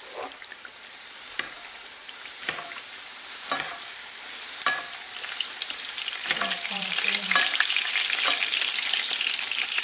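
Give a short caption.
Hot oil sizzling in a frying pan around a frying dough flatbread stuffed with minced meat.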